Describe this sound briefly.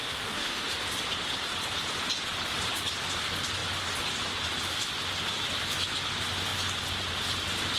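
Steady rainfall on trees, lawn and garden: an even hiss of rain with many single drops ticking close by.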